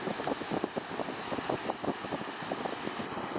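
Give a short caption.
Small surf breaking and washing in the shore break, a steady rushing wash of water, with wind buffeting the microphone.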